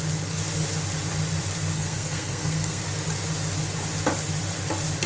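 Onion, green chilli, curry leaves and grated coconut sizzling in coconut oil in a nonstick frying pan while a wooden spatula stirs them, with a couple of light taps of the spatula on the pan near the end. A steady low hum runs underneath.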